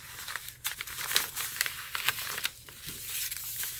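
Soft, irregular rustling and crinkling of paper, with many small crackles, as a hand lifts and moves the tags and cards on the coffee-stained paper pages of a handmade journal.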